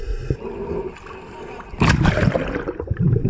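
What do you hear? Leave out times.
Muffled underwater noise of water moving around a submerged camera.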